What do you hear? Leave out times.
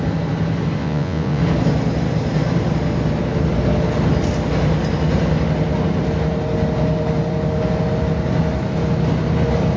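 Mercedes-Benz O405GN articulated city bus running: a steady engine drone with a low hum.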